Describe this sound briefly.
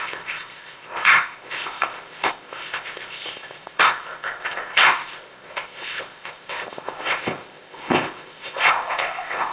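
Hard plastic track sections of a cat's circuit ball-track toy knocking and clicking as they are handled and fitted together by hand, with a handful of sharp clacks among softer clattering.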